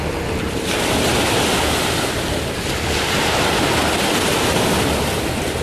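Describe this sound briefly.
Atlantic surf breaking on a sand-and-pebble beach.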